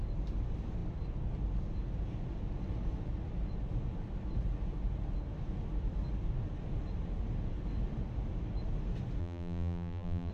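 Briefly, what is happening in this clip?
Bus engine running steadily at speed with road and tyre noise, heard from inside the coach.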